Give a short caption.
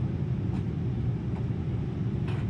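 Steady low rumble inside the cabin of a Boeing 787-10 in flight: engine and airflow noise heard at a window seat. A few short clicks sound over it.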